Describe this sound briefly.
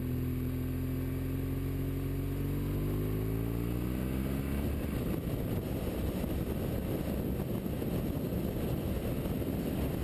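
Motorcycle engine running under heavy wind rush on the helmet microphone.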